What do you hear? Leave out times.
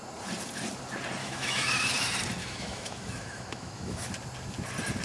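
Traxxas E-Maxx electric RC monster truck driving on asphalt.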